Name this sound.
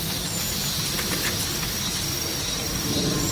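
insect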